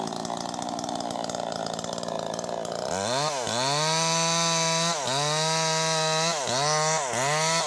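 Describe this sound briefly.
Two-stroke chainsaw switching between idle and full throttle.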